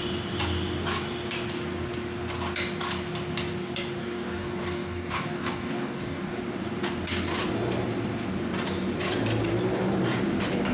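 Metal vegetable peeler scraping the skin off a raw green mango: short, irregular scrapes and light clicks, some strokes sharper than others, over a faint steady hum.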